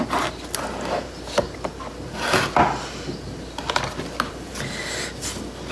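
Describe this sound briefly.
A turnover dough press and dough being handled on a work surface: scattered light knocks and rubbing.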